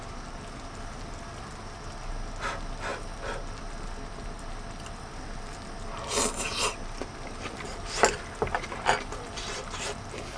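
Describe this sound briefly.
Broth simmering in an earthenware pot on a portable gas burner, with a few sharp clicks of chopsticks against the pot.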